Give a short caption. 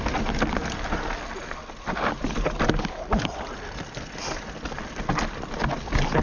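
Mountain bike descending a rough rocky trail: tyres crunching and skittering over loose stones, with the bike's frame and parts rattling and knocking at every rock.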